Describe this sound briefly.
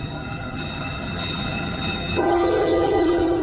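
Freight locomotive air horn sounding a series of blasts for a grade crossing as the train approaches.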